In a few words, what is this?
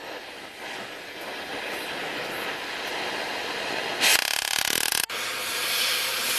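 cutting torch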